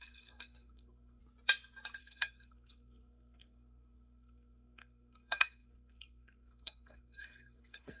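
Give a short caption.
Close-up eating sounds: wet mouth smacks and chewing of soft grits and eggs, with a metal spoon clinking and scraping against a glass bowl, in scattered clusters over a faint steady low hum.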